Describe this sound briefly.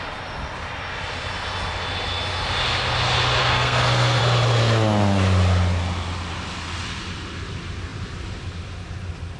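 Crop-dusting airplane making a low spraying pass.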